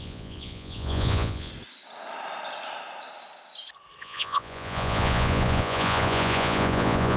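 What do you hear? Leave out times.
Outdoor nature ambience.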